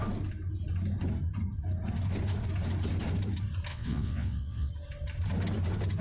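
Komatsu 290 excavator's diesel engine running steadily under load, heard from inside the cab, with repeated knocks and scraping as the bucket digs into rocky soil.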